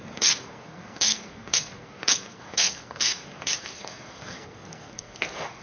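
Small pump spray bottle of Glimmer Mist shimmer spray being spritzed over rubber stamps: about eight short hisses in quick succession, stopping about three and a half seconds in.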